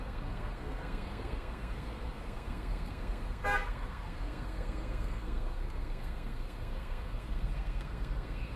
Yuyuan Road, Shanghai - walking in the Street
walking in the Street, Binaural recording, Zoom H6+ Soundman OKM II